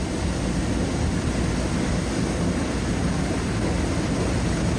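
Water gushing from a sheared-off fire hydrant, a steady loud rushing noise that does not change.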